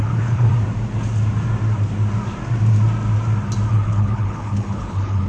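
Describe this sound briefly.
Steady low hum and rumble of an aerial tram cabin travelling along its cables, heard from inside the cabin.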